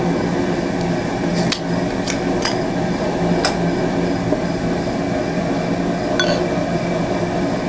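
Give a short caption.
A steady machine hum made of several steady tones.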